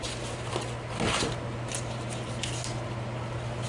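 A sharp plastic clack about a second in, as a hand-held circle paper punch is set down on a desk, followed by a few light clicks of paper and card being handled, over a steady low hum.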